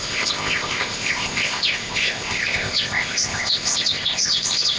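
Forest birds chirping: many short, high notes that sweep downward, coming thicker toward the end. A faint rapid trill runs underneath near the start and again near the end.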